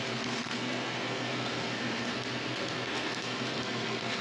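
Steady fan hum with a low droning tone, fairly loud, with a few light clicks and rustles.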